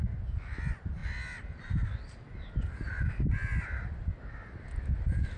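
Crows cawing several times, the loudest calls about a second and a half and three and a half seconds in, over a low, uneven rumble.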